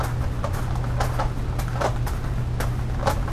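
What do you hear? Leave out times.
A Gigaminx puzzle clicking as its faces are turned: a steady patter of small clicks, with the soft slaps of juggling balls caught in a hand now and then. A steady low hum runs underneath.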